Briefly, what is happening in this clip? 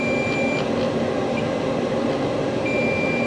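Multimeter's continuity beeper sounding as the probe touches power rails on an iPhone 14 Pro Max logic board.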